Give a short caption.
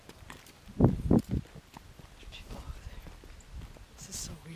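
Footsteps of people walking outdoors, a scatter of short knocks.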